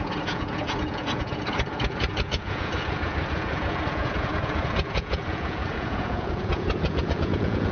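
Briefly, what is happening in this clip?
Fishing boat's inboard diesel engine being started.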